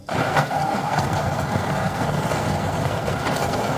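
Electric blender switched on and running steadily at full speed, grinding red onions, ginger, galangal, lemongrass and boiled dried chillies into a spice paste. The motor starts about a third of a second in.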